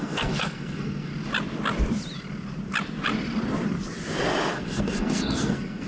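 Sea turtle hauling herself down the beach over sand toward the water: faint scattered short scrapes and taps, with a softer, longer rushing sound about four and a half seconds in.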